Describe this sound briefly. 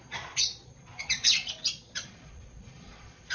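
Fischer's lovebird chirping in short, sharp, high calls.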